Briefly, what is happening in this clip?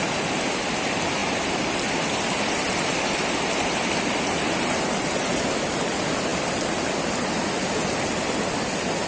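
Steady rush of river water pouring over a weir crest and churning into white water below.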